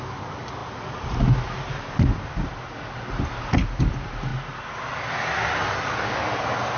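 Four sharp knocks and thumps from about one and a half seconds in, as a person climbs the steps onto a caboose's end platform with a tripod used as a cane. They play over a steady background rumble.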